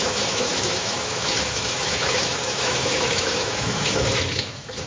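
Water running from a tap in a steady rush, shut off about four and a half seconds in.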